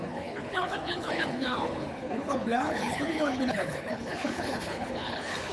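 Chatter only: several people talking over one another.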